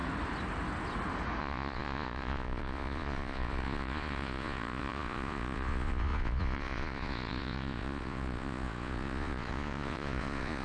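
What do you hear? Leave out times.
Airbus A340-300 taxiing, its four CFM56 jet engines running at low power.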